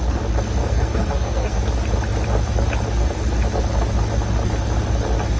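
Coconut-milk stew boiling in a metal pot: a faint, steady fine crackle and patter of small bubbles breaking at the surface, over a low steady hum.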